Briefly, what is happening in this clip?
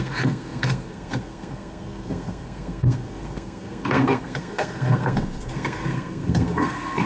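Irregular clicks, clinks and short scrapes of hands and a tool working on a Radiotehnika U-101 stereo amplifier's metal front panel and chassis, as the panel is taken off to reach the worn volume potentiometer.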